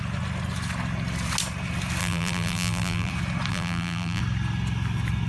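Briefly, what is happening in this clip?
A steady low motor hum throughout.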